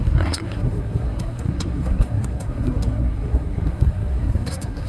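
Continuous low rumble with scattered small clicks of chewing and mouth sounds as a piece of sea snail meat is eaten.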